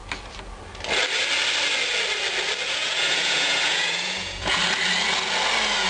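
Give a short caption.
Corded electric hand drill boring through a metal sickle blade.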